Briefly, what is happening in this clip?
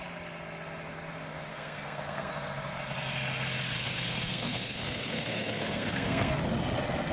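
RC model aircraft engines.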